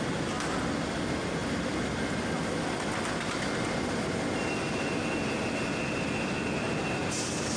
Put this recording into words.
Then going out at Louise. Tech Note : Ambeo Smart Headset binaural → iPhone, listen with headphones.